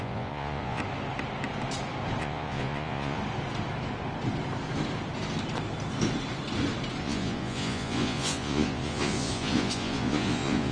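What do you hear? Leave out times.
Diesel-hauled passenger train passing close by: a rumble that grows as it approaches.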